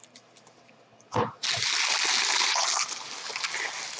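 Trading cards and pack wrappers being handled on a table: a sharp knock, then about a second and a half of loud crinkly rustling that dies down to a softer rustle.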